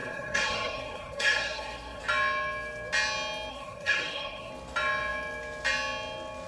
Gyumri, Arménie - Gyumri bells
During the beginning of the Liturgy of Preparation, bells are ringing. The Deacon rings it by chiming, using ropes. Here in Gyumri, it's an extremely bad chiming. We can understand it by the fact the beautiful old bells were destroyed during the 1988 earthquake.